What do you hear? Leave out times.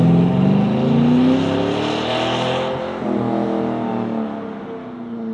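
LS V8 in a Chevrolet C10 pickup, breathing through a Flowmaster Original 40 muffler, accelerating hard away.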